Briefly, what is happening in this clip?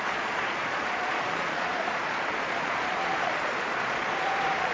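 Opera house audience applauding steadily, with a few scattered voices calling out, slowly tapering off.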